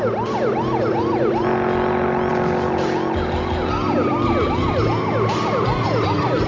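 Police car siren in a fast yelp, its pitch rising and falling about three times a second, over car engines running hard. The siren drops back for a moment about one and a half seconds in while the engine sound comes up.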